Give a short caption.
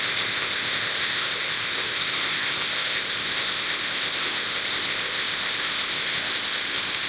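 Heavy rain pouring down in a steady hiss, with the odd louder drop ticking through it.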